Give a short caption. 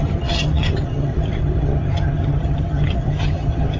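Diecast toy cars being handled: scattered small clicks and scrapes over a low steady hum.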